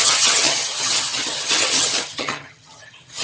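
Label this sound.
plastic bag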